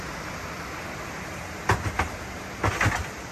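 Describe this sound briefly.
Steady vehicle rumble and noise.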